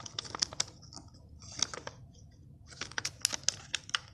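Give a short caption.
Clear plastic blister packaging and its card sleeve crinkling and being pulled open by hand, in irregular crackles and rustles, as a fidget spinner is unpacked.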